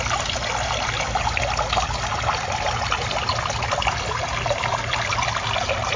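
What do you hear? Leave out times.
Steady trickle of water from a garden water fountain.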